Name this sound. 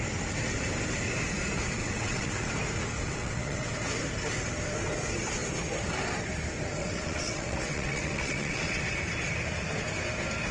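freight train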